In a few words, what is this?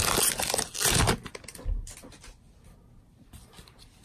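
booster pack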